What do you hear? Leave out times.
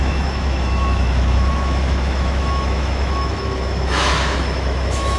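Tractor-trailer backing up.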